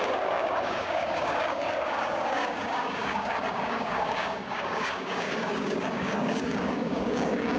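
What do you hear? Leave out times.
Jet noise from a Sukhoi Su-30MKM's twin AL-31FP afterburning turbofans during an aerobatic display: a loud, continuous rush whose tone sweeps slowly down and back up several times as the fighter manoeuvres overhead.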